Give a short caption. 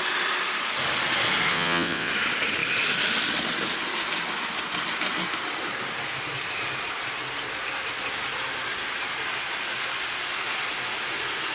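OO gauge model diesel locomotive and its wagons running along the layout's track: a steady, noisy rattle and hum of the small motor and wheels on the rails that swells and fades a little as the train passes.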